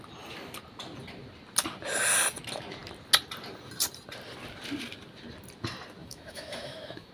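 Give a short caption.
A child eating spicy instant ramen noodles from a steel plate: slurping and chewing.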